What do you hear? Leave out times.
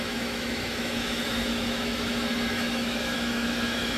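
Steady machinery hum: a constant low drone with a fixed tone over an even rushing noise, unchanging throughout.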